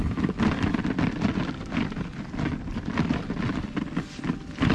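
Wind buffeting an action camera's microphone: an uneven rumbling and crackling noise, with a louder thump near the end.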